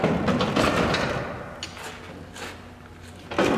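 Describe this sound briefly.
Irregular knocks, clunks and scraping from metal truck-bumper parts and hardware being handled and fitted by hand at the back of a pickup, over a steady low hum.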